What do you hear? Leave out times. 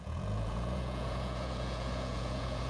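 JCB backhoe loader's diesel engine running steadily at working revs while the front loader bucket pushes soil.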